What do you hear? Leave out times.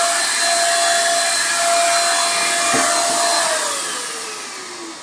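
Electric paint sprayer's motor running steadily with a hissing whine.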